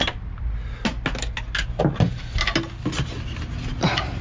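Irregular clicks and knocks of a bike helmet's plastic shell and buckles being handled and hung on a metal box-section rail, over a low steady hum.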